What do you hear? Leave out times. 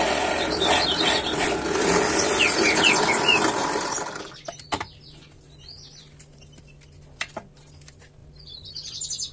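Benchtop drill press running steadily as a Forstner bit bores holes in a pine board, with small birds chirping now and then.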